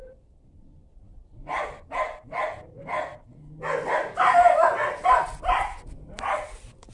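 Dog barking: a run of short barks starting about one and a half seconds in, a few a second, coming faster in a dense cluster around the middle before a last bark.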